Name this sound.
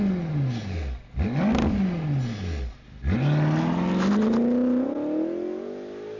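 car exhaust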